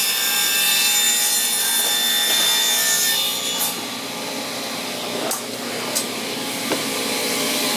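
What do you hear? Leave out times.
Ridgid table saw ripping the rough edge off a pallet board, the blade cutting the wood steadily for most of the time.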